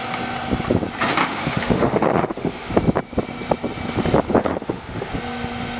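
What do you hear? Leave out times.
A crane truck's engine running under load, with steady hydraulic tones rising and falling as the boom works, and repeated sharp clanks of steel scrap rails being picked up and set down by the grapple.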